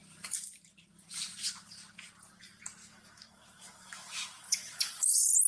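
Scattered small wet clicks and smacks, then, about four and a half seconds in, a sudden loud, shrill macaque scream lasting under a second, its pitch bending at the end.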